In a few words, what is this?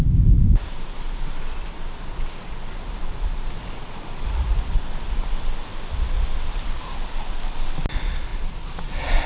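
wind, whispering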